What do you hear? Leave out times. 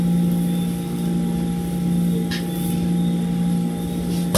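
A steady low hum, with a few soft clicks and scratchy strokes as a detangling brush is worked through a section of coily hair.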